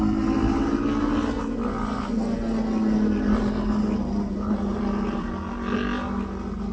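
Motorcycle engine heard from the rider's own bike, cruising along with wind noise on the microphone. Its note eases down slightly in the first second and a half, then holds steady.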